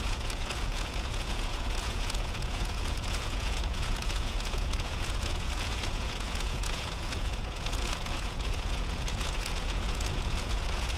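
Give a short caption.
Heavy rain pattering on a car's windshield and roof, with the steady hiss and low rumble of tyres on a wet highway, heard from inside the cabin of a moving 2010 Toyota Camry.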